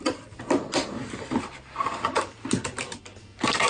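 Light, irregular clicks and taps of small plastic pieces being handled: fingerboards and a clear plastic packaging tray. A louder scuffing noise comes near the end.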